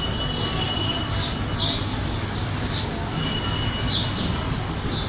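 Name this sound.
bird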